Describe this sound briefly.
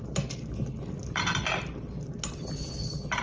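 A spoon clinking and scraping against the Instant Pot's stainless steel inner pot as shredded chicken is stirred into the orzo soup, in irregular clusters of sharp clinks with pauses between.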